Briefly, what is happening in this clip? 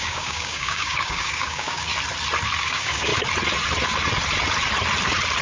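Bathtub faucet running, water pouring steadily into the tub to cover moss being rinsed.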